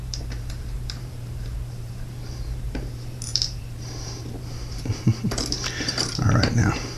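Small metal and titanium knife parts being handled and fitted together by hand, the handle scale and pivot insert clicking and scraping. A few separate light clicks come first, then a busier stretch of clicking and rubbing in the second half.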